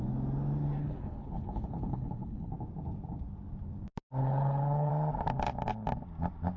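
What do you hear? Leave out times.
BMW M4's S55 twin-turbo inline-six accelerating hard through several pulls, the revs rising each time, through resonated equal-length midpipes with the stock catted downpipes and competition muffler.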